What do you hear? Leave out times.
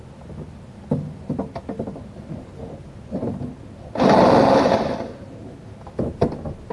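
Ratchet wrench working bolts loose under a car engine.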